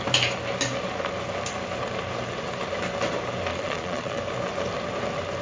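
Thick spinach-and-masala mixture frying gently in an aluminium pot over a gas flame: a soft, steady sizzle, with a few light clicks in the first two seconds.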